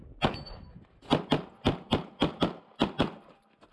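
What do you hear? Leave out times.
Handgun fired close to the microphone in rapid strings, mostly quick pairs of shots. There are brief pauses between bursts.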